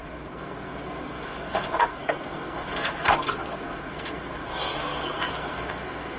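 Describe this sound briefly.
Irregular clicks, clinks and scrapes of a screwdriver and fingers on the rusty pressed-steel parts of a 1970s Tonka toy forklift as it is worked apart, with a low steady hum underneath.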